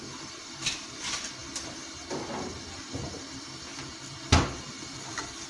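Steady hiss of a pan of Kashmiri tea simmering on a gas burner, with a few light clicks and knocks and one sharp click about four and a half seconds in.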